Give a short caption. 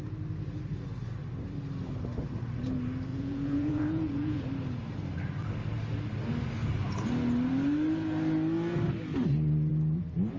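Car engine driven hard through a slalom run, revs climbing and easing off again and again.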